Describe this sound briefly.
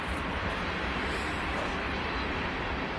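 Union Pacific freight train rolling by, a loud, steady rumble and roar of wheels on rail.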